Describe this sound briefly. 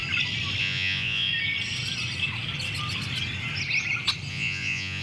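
A chorus of many birds chirping and calling over one another.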